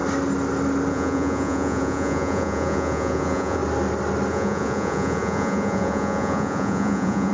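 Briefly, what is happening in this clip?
A John Deere excavator's diesel engine running steadily close by, a low even drone with a higher tone coming and going as the boom and bucket work.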